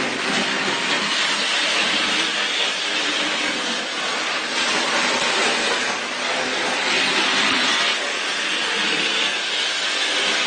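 Model LNER A4 steam locomotive and tender running on sectional model-railway track: a steady whirr of its electric motor and wheels rolling on the rails, a little louder about seven and a half seconds in as it passes closest.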